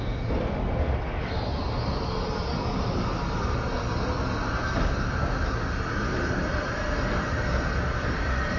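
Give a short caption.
Heritage train running along a branch line, with a steady low rumble and occasional clicks from the wheels over the track.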